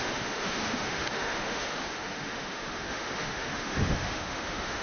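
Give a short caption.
River rapids: whitewater rushing and churning steadily around a kayak, heard close at water level, with a few dull thumps now and then.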